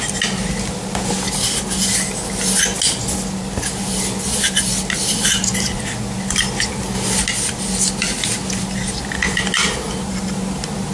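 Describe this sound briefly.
Light clicks, taps and knocks of a small aluminium enclosure.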